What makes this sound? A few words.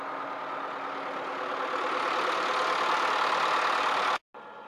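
tractor engine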